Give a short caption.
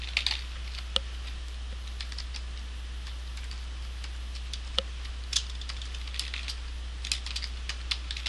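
Computer keyboard typing: faint runs of quick keystrokes broken by short pauses, over a low steady hum.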